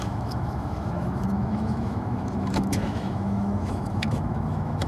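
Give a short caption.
A few sharp clicks and taps as a hand handles a pleated air filter in its opened plastic intake housing, over a low steady hum.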